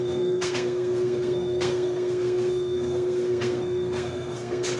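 Panasonic DP-8060 photocopier running with a very bad noise: a steady hum under a sharp hiss that comes back four times, about every one to two seconds. The noise comes from the printing drum.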